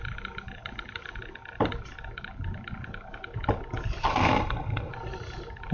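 Small handling noises of hobby tools on a cutting mat: four separate short taps and clicks, the loudest about two-thirds of the way in, over a steady faint room hum.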